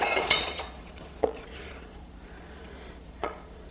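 A serving spoon scraping and clinking against a skillet as shrimp in cream sauce is scooped out. There is a flurry of clinks in the first second and a single tap about one and a half seconds in, then only faint room sound.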